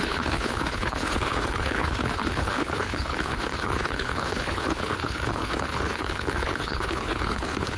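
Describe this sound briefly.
Steady rain falling, a constant hiss dotted with scattered individual drops ticking.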